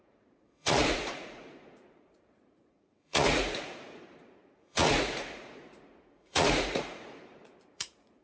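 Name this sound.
rifle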